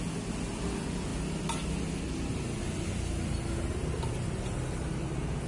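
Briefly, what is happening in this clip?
Metal ladle stirring and scraping in a metal wok of simmering, sizzling seblak soup.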